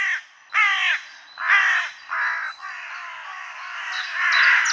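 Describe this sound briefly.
Carrion crows cawing.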